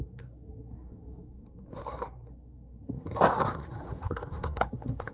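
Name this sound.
yogurt cup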